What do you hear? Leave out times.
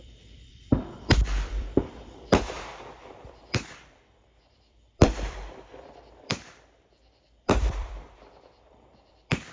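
Multi-shot consumer firework cake firing a rapid series of aerial shots.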